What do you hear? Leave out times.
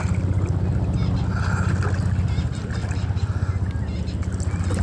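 Water splashing and sloshing as a swimmer rolls over from floating on her back and starts swimming.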